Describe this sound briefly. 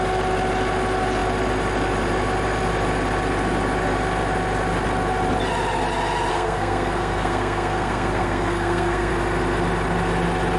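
Tractor engine running steadily with a constant machinery drone made of several steady tones.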